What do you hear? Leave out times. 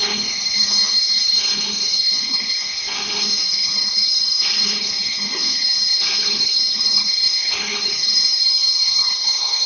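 Shapeoko 3 XXL CNC router drilling walnut with a 0.100-inch bit: the spindle whines steadily at 12,000 rpm.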